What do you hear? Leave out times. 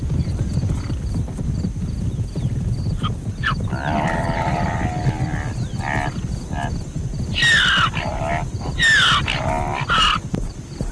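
Zebra calls over a steady low rumble.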